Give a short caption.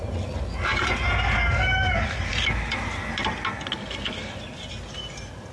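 Scattered sharp metal clicks and knocks as a screwdriver pries the rear brake caliper of a 2003 Ford Explorer back from the disc.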